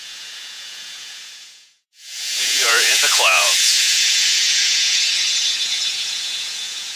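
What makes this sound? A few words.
cockpit intercom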